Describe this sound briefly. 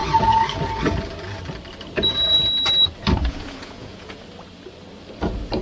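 Electric deep-drop fishing reel's motor running, winding line in, with two short steady high tones.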